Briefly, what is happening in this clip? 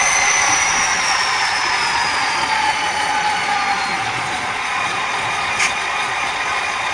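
Sound decoders in HO-scale model diesel locomotives playing diesel engine sound.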